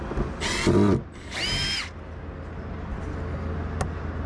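Cordless drill/driver run in two short bursts of about half a second each, about a second in and again just before two seconds in. Each is a motor whine, and the second rises in pitch and then holds. A steady low hum runs underneath.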